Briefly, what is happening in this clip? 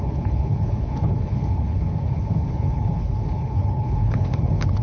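Steady low rumble of a passenger train running, heard inside the coach.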